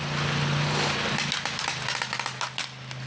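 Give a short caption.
Paintball markers firing in rapid strings of shots, several volleys back and forth, over a steady low drone.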